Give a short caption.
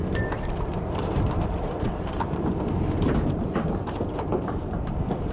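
Oyster shells clinking and knocking as dredged oysters are culled by hand on a wooden culling board, over the steady rumble of the boat's engine and wind on the microphone.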